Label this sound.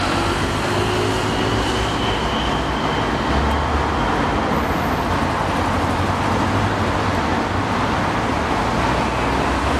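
road traffic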